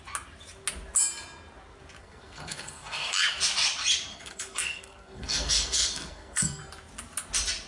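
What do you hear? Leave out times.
A conure gives several short, harsh squawks in irregular bursts, with sharp clicks and taps between them as it feeds at a metal bowl.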